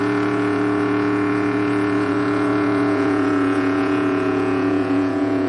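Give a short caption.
Volkswagen's engine held at steady high revs during a burnout, the wheels spinning in place; one unbroken, unchanging engine note.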